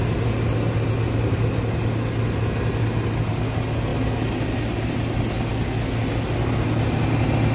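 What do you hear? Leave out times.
Scania R truck's diesel engine idling steadily, a low even hum that holds throughout.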